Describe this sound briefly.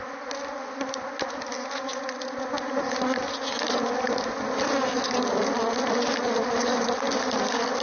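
Honeybees buzzing around an opened hive, many flying close past the microphone.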